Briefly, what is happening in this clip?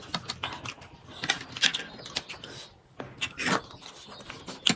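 Close-up eating sounds: chewing and lip-smacking on chicken wings and other food, with irregular sharp clicks and the scrape of spoons on plates and a tray.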